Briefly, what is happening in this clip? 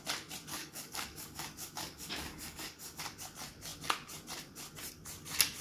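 Black pepper grinder being twisted.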